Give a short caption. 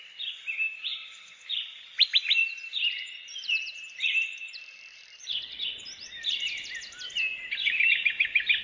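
A small songbird singing continuously: quick whistled notes, sweeps and fast trills in varied, repeated phrases.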